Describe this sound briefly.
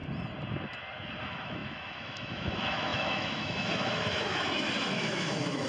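Boeing 737 twin jet engines at takeoff power as the airliner lifts off and climbs straight overhead.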